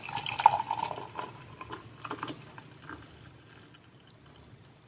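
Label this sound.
liquid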